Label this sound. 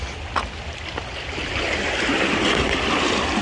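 waves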